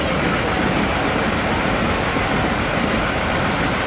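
A vehicle engine idling steadily, a constant low rumble with hiss, with no revving or change in speed.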